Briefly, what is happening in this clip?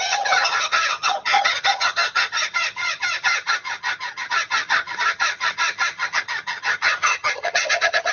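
Laughing kookaburra calling: a long, rapid cackling laugh of many quick repeated notes.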